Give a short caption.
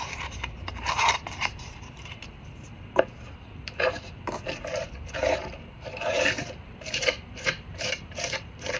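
Metal palette knife scraping and spreading thick chalk-and-glue gesso (levkas) over a wooden panel.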